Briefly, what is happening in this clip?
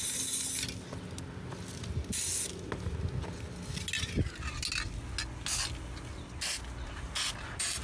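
Aerosol spray-paint cans hissing in repeated bursts as paint is sprayed onto the water surface of a hydro-dip tank to build up the colour film.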